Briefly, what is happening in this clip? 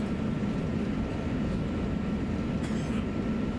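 Cabin noise inside an Airbus A350-900 taxiing: a steady low rumble from the engines at taxi power and the air conditioning, with a thin steady whine above it.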